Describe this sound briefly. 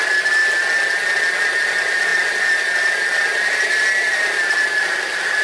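Electric stand mixer running steadily, beating cake batter while liquid ingredients are added.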